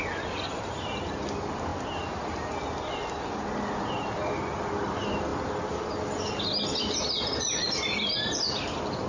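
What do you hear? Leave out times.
Outdoor ambience of birds chirping over a steady background hiss.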